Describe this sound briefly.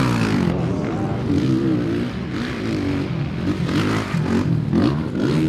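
Honda motocross bikes racing past, their engines revving up and down as the riders get on and off the throttle through the corners.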